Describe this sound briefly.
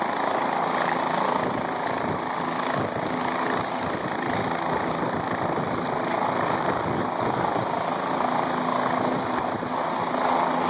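Medical helicopter running at flying speed on the pad: a steady, loud din of turbine and rotor blades.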